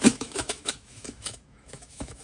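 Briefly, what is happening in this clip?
Roxon S802 Phantom multi-tool blade cutting through corrugated cardboard.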